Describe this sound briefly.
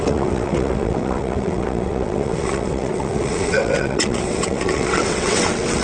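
Car engine running and tyres rolling over packed snow, heard from inside the cabin.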